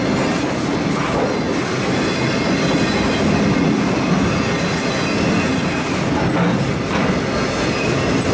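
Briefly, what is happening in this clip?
Freight cars of a circus train rolling past at close range: a steady rumble and clatter of steel wheels on the rails.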